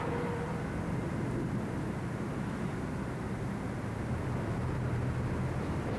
Soundscapes > Urban
Splott - Distant Industrial Noise Distant Ice Cream Van - Seawall Road
wales, splott